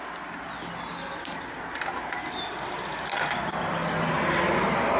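Sharp metal clicks from a Chassepot M1866 needle rifle's bolt as a paper cartridge is chambered, the loudest about three seconds in. Under them a rushing noise swells from about three and a half seconds in, peaks near the end and starts to fade.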